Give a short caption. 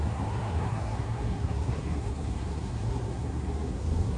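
Steady low rumble of background noise.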